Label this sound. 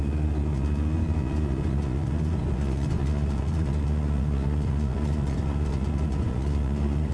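bus engine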